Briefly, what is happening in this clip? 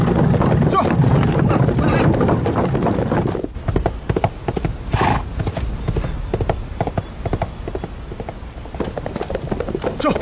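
Horses' hooves clip-clopping at a quick pace.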